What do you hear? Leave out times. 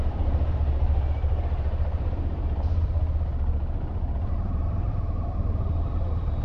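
KTM 390 Adventure's single-cylinder engine running as the bike rides slowly, a steady low drone.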